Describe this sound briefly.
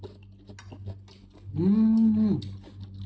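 Forks clinking and scraping against bowls as noodles are eaten, as many small clicks.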